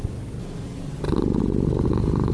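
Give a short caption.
Domestic cat purring, slowed down in editing.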